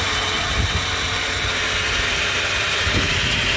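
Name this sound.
power drill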